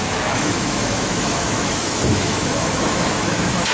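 TRUMPF laser cutting machine cutting sheet metal: a loud, steady noise with a bright high hiss from the cutting jet and the running machine.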